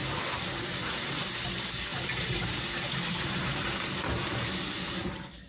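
Kitchen faucet running steadily into the sink, with a plastic bag held under the stream; the tap is shut off abruptly about a second before the end. One sharp click a little past halfway.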